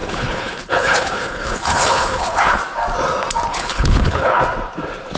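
Pig-hunting dog barking repeatedly, a bark or two a second, a dog bailing a boar. Two heavy bumps on the microphone, at the start and about three and a half seconds in, are the loudest sounds.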